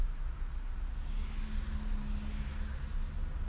cologne, autobahnabfahrt - innere kanalstrasse, im verkehr
abfahrt von der a 57 in die kölner ampelzone - stehverkehr nachmittags - parallel ausfahrende fahrzeuge
soundmap nrw: social ambiences/ listen to the people - in & outdoor nearfield recordings
autobahnabfahrt a57 - innere kanalstrasse, 27 August